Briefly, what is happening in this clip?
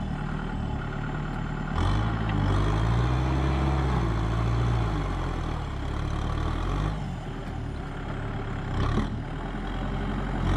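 Kubota M6040SU tractor's four-cylinder diesel engine running under load as it drives through deep mud pushing a front blade, its pitch rising and falling a few times as the revs change. A few short sharp knocks stand out over the engine.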